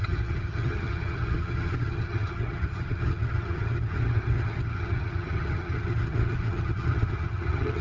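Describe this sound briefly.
Steady low engine and road rumble inside a truck cab at motorway speed.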